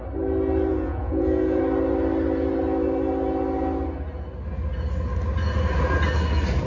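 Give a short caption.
Diesel locomotive passing close by, sounding its chime air horn in three blasts, the last one long, over a heavy engine rumble.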